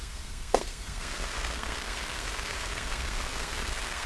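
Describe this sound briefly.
A couple of soft knocks.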